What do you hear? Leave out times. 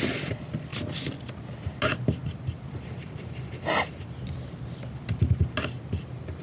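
Paintbrush bristles brushing and scraping tempera paint across paper, in faint scattered scratchy strokes with quiet gaps between.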